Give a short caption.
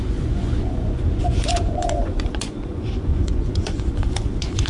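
Knife cutting through a crisp-crusted banana muffin in a paper liner.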